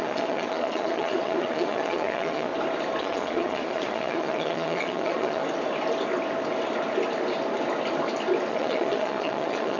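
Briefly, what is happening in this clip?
Steady hum and hiss with one constant tone, like a running fan or appliance, broken by a few short sharp clicks.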